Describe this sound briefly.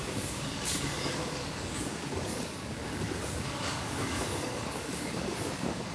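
BNSF double-stack intermodal freight train's well cars rolling past close by: a loud, steady rumble of steel wheels on rail, broken by repeated sharp clacks and knocks, with a faint high wheel squeal at times.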